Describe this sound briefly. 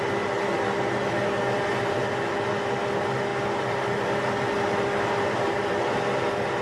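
Steady cockpit noise of the Boeing T-X jet trainer in flight: a constant whine over rushing air.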